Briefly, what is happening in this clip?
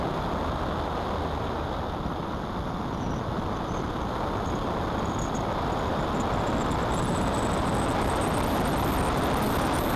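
Steady rush of wind over a motorcycle-mounted camera's microphone, with the motorcycle's engine and road noise beneath.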